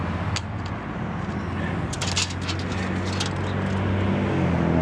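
A steady low motor hum, like an engine running, that grows a little louder toward the end, with a few sharp clicks and rattles.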